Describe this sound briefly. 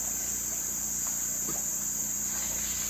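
A steady, high-pitched chorus of tropical forest insects buzzing without a break.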